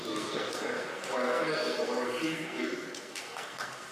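People's voices carrying through a basketball gym, with a few short sharp knocks near the end, typical of a basketball being bounced on the hardwood before a free throw.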